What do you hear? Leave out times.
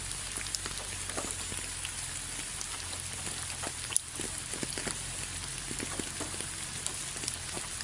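Steady rain: an even hiss studded with many sharp individual drop impacts.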